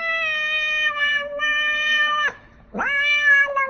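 A cat giving two long, drawn-out meows. The first is held steady for about two and a half seconds and drops in pitch at the end. The second starts about three seconds in with a sharp upward sweep and then holds.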